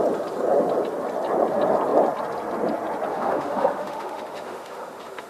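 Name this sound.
rustling leaves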